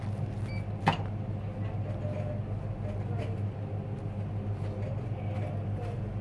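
Steady low hum of a shop interior with a faint murmur of voices, broken once by a single sharp click about a second in.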